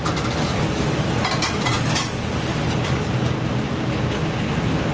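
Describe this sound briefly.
Steady rushing noise of heavy rain.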